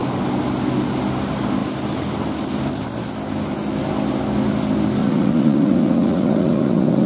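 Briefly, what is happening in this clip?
Road traffic on a rain-wet road.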